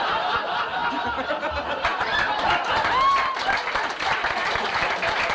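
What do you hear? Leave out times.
Audience applauding, with laughter and a few voices mixed in among the clapping.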